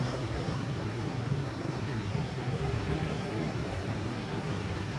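CC 201 diesel-electric locomotive approaching at low speed, its diesel engine running with a steady low drone.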